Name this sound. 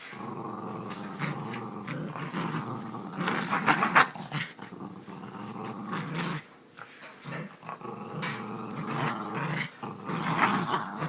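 dog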